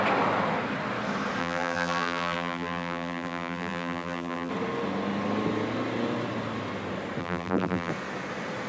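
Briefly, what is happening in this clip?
Road traffic heard from a moving vehicle.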